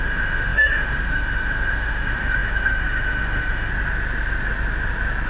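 A steady high-pitched whine, with one short pitched toot about half a second in.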